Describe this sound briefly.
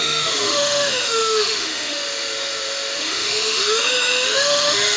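Blue hand-held rotary multitool running with no load, mounted in a lathe toolpost grinder and spinning its small grinding point.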